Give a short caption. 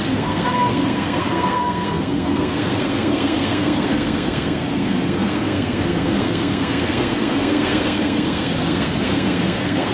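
Tank cars of a freight oil train rolling steadily past: a continuous rumble of steel wheels on rail with clickety-clack over the rail joints.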